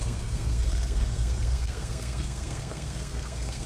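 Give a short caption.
Water trickling and splashing down a small stacked-stone garden fountain.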